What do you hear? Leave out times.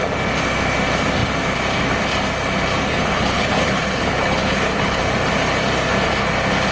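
Cook's board edger running steadily under its engine, its split strobe saw blades spinning as a board is fed through on the belt and both bark edges are trimmed off in one pass.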